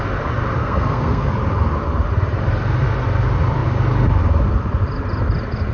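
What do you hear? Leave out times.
Motor vehicle noise.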